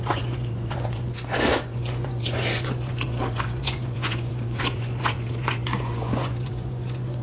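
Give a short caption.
Close-miked eating of spicy stir-fried ramen noodles: wet chewing and mouth clicks, with a few short loud slurps of noodles, over a steady low hum.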